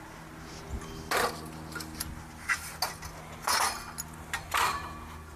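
Metal frame of a GCI Outdoor Slim Fold Cooking Station, a folding camp table, clicking and knocking as it is unfolded: a handful of separate sharp knocks about a second apart, the loudest about four and a half seconds in.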